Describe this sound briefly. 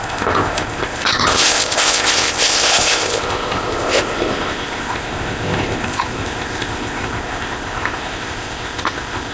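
Scattered light clicks and knocks of cookware and utensils.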